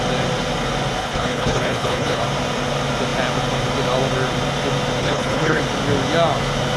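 CNC router spindle cutting a plaque on its cleanup pass while a dust collector runs, a steady whine over a loud rush of air. The pitch holds, with faint small changes as the cutter moves along the outline.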